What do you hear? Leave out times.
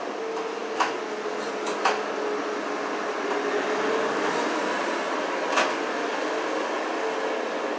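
Sharp clicks and taps, four of them, as wires and a switch are worked into a plastic electrical box by hand, over a steady background hum with a faint wavering tone.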